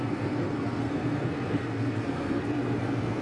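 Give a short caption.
A steady mechanical hum with an even whoosh, unchanging throughout.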